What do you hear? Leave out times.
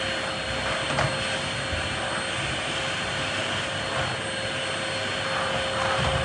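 Canister vacuum cleaner running steadily with a constant motor whine while its floor brush is worked over a tiled floor. A few short knocks stand out.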